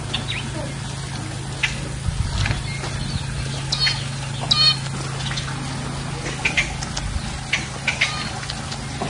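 Open-air cattle-pen ambience: a steady low hum with a scattering of short, high chirps and clicks.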